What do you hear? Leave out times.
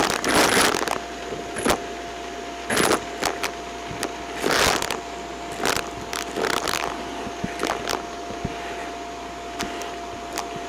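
Bagless upright vacuum cleaner running with a steady whine.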